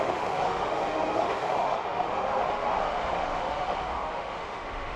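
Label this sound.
train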